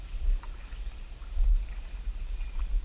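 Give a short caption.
Uneven low rumbles and knocks from a body-worn action camera jostled in its case as the wearer moves, with a few faint clicks.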